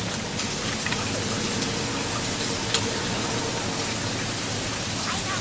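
Steady rain falling on wet pavement, with scattered sharp taps of single drops.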